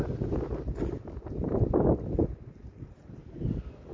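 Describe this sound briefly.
Wind buffeting the microphone, an uneven low rumble that rises and falls in gusts.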